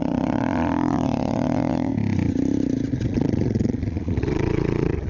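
Small off-road motorcycle engine revving up and down as it is ridden over rough trail, its pitch rising and falling with the throttle; the revs drop sharply about one and a half seconds in, then pick up again.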